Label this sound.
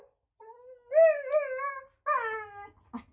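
dog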